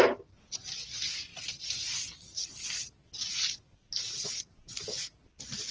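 A bundle of boxwood sprigs brushed and dabbed onto paper with paint. It makes a run of short brushing strokes, about one every half second, after a louder first dab at the very start.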